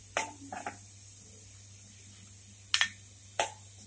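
Steel ladle clinking against a metal kadhai and a steel bowl while surplus frying oil is scooped out: two sharp clinks within the first second and two more around three seconds in.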